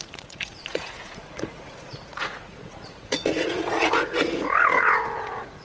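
Perforated metal skimmer clattering and scraping against a black cooking pot as dried red chillies are stirred in hot oil, with scattered light clicks before it. About three and a half seconds in, a loud animal call rises and falls for a second or two over the stirring.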